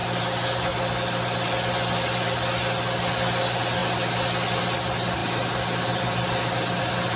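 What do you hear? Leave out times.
Gravity-feed air spray gun hissing steadily while spraying base coat onto a car bumper.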